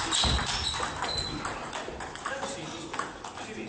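Table tennis ball being struck by rackets and bouncing on the tables as a series of sharp clicks, with rallies on several tables at once in a large hall.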